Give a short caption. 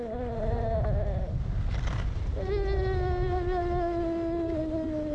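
A voice humming or singing two long held notes.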